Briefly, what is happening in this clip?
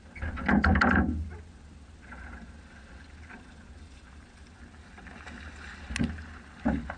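Water lapping and slapping against a Sprint 15 catamaran's hull in shallow water, with sharp knocks and splashes as the boat is handled and its launching wheels and skeg protectors are taken off.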